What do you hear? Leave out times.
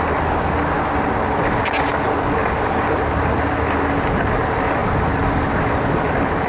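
Steady rolling noise of a bicycle ride, tyres running over the bike lane.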